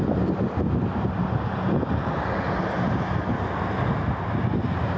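Wind buffeting a phone's microphone: a loud, steady rush of noise.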